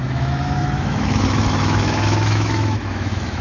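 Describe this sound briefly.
Sprint car V8 engines running laps on a dirt oval. The engine note rises and falls over and over as the cars accelerate and back off, swelling as a car passes close and dropping away as it goes round the far side.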